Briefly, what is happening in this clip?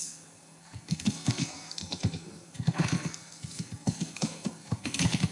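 Typing on a computer keyboard: runs of quick keystrokes with short pauses, entering text into a form.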